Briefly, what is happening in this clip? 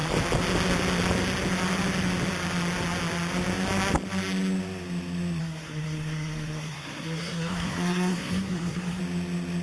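Scratch-built tricopter's three motors and propellers whirring in flight, heard from its onboard camera, the pitch rising and falling as the throttle changes.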